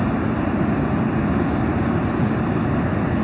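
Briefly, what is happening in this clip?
Niagara Falls' water pouring over the falls, a steady low rush of unbroken noise.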